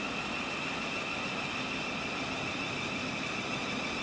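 Electric multiple-unit train at the station, giving a steady high whine over a low hum and a rushing noise. The whine starts just after the beginning and holds one pitch.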